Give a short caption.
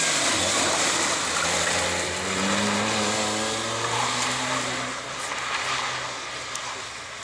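Small Suzuki Swift hatchback's engine being driven hard through a tight slalom, revving up and dropping back over and over between turns.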